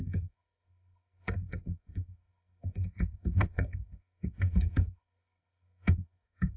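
Typing on a computer keyboard: several quick runs of keystrokes with short pauses between them, then a couple of single key presses near the end.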